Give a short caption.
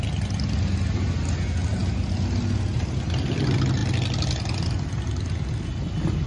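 A column of motorcycles riding slowly past one after another, engines running at low revs with a deep, steady rumble, rising in revs now and then. Harley-Davidson V-twins lead the mix, with a scooter and a Ducati among them.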